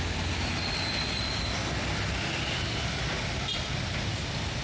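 Steady low rumble of road traffic and vehicle engines, with a faint brief high tone about a second in and a short click near the end.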